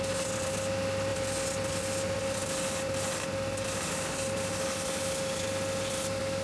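Bench belt sander running with a steady whine, a wooden cutout pressed against the moving abrasive belt over its end roller, so the rough sanding noise swells and eases as the wood is pushed on and eased off.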